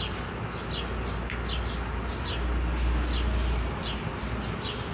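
Small bird chirping over and over, short high chirps that fall in pitch, often in pairs about once a second. Under it a low rumble swells in the middle, and a single sharp click comes about one and a half seconds in.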